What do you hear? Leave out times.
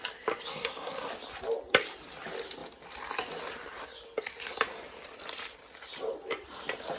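Wooden spoon stirring a large metal pot of cooked crawfish and shrimp in sauce: the shells clatter and the spoon knocks against the pot in irregular strokes.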